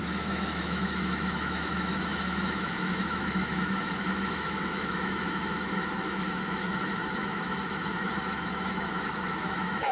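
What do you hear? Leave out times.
Two standing GWR steam tank engines, 4575 Class prairie No. 5526 and pannier tank No. 9466, hissing steam.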